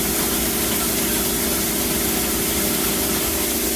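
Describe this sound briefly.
Veneer stitching machine running with a steady hum and hiss.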